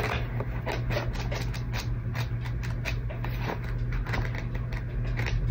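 Pages of a small paperback guidebook flipped through by thumb: a quick, irregular run of soft paper flicks.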